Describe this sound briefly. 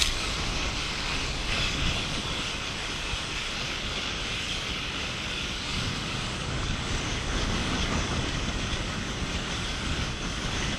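Water rushing and spraying along the hull of a fast-running aluminium passenger boat, with heavy wind buffeting on the microphone.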